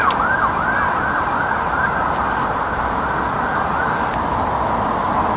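A faint siren in a rapid yelp, rising and falling about three times a second, fading out about four seconds in, over steady outdoor background noise.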